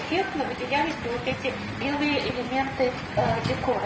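A tour guide's voice talking at a distance, hard to make out over background noise.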